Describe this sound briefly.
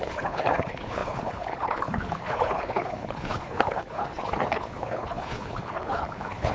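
Water sloshing and splashing around a person's legs as they wade slowly through shallow water in waders, with small irregular splashes.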